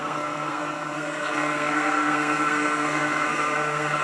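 Hakone Tozan Railway Moha 1 electric railcar running, heard from aboard. Its nose-suspended traction motors and gearing give a steady hum with a held tone, which grows louder about one and a half seconds in.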